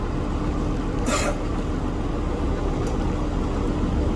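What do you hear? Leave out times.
Steady loud rushing of the Rhine Falls' water.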